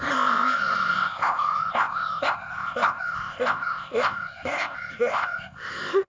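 A high voice screaming: a held, wavering cry, then a string of short rising yelps about two a second, which cuts off sharply near the end.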